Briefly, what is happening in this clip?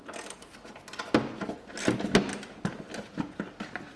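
Screwdriver turning out a screw from a plastic wheel-arch splash shield.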